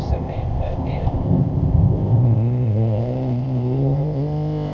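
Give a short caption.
Ford Fiesta ST engine fitted with a Revo RT330 hybrid turbo, heard from inside the cabin, pulling hard under acceleration.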